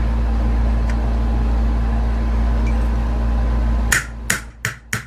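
A hammer strikes a brass punch four times in quick succession, sharp metallic taps about a third of a second apart near the end, driving the hammer pin out of a Savage 24E combination gun's receiver. Before the first tap there is a steady hum, which stops when the tapping starts.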